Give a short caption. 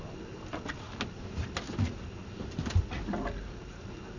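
Knocks and bumps of fishing gear against the boat as a landing net and rods are handled during a fish fight. A few light clicks come first.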